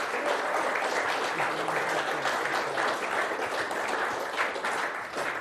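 Audience applauding steadily, then dying down near the end.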